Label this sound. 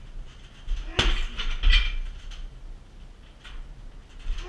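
heavy bag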